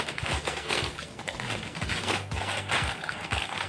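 Metallized plastic snack packet crinkling and crackling as it is cut open with scissors and handled, a continuous run of irregular crackles.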